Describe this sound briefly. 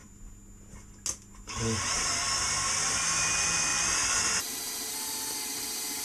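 A small power tool whirring in several bursts of steady running, each starting and stopping abruptly.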